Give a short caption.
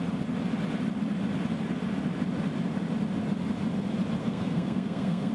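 Air blower of a waste-oil drip-burner furnace running steadily, forcing air into the 60-litre drum furnace as the oil-soaked paper inside burns and the fire lights up, a loud, even low rush with no breaks.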